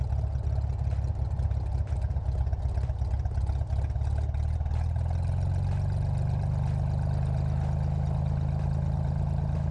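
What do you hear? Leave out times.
Single-engine piston airplane engine and propeller running at taxi power, a steady low drone whose pitch shifts a few times as the power changes.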